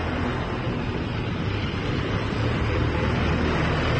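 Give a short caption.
Street traffic passing close by, with the steady low hum of a heavy vehicle's engine.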